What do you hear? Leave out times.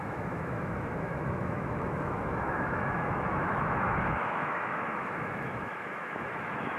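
Boeing 747-400F freighter's four jet engines on landing approach, the noise building as it comes in.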